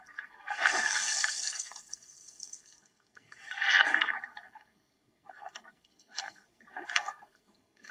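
Water sounds: two rushing, swirling bursts of water in the first half, followed by short, scattered splashy sounds.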